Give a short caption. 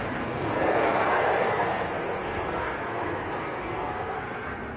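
A Boeing 727-223's three hushkitted Pratt & Whitney JT8D-15 turbofans on the landing roll after touchdown. First a high whine falls in pitch.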